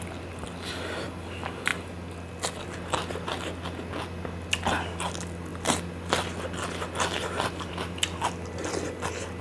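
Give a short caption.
A person chewing a full mouthful of spicy noodles close to the microphone.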